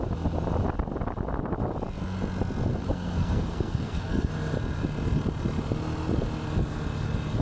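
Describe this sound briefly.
Motorcycle engine running while riding, its note shifting up and down with the throttle, mixed with wind rushing over the microphone.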